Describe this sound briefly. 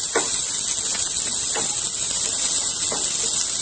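Sliced onions sizzling in hot oil in a kadai, a loud steady hiss, with a spatula scraping and tapping against the pan now and then as they are stirred.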